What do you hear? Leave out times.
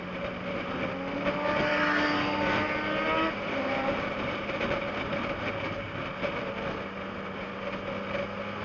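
2014 Yamaha MT-09's inline-three engine running steadily under way, under wind and road noise.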